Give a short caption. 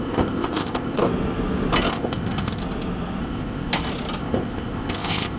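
Ratcheting wrench clicking stroke after stroke as it tightens the caliper bracket bolts on a front spindle.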